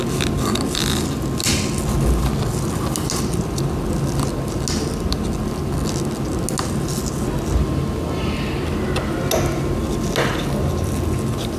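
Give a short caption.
Small repair tools clicking and tapping against the parts of an iPhone 7 Plus during a battery replacement: scattered single clicks.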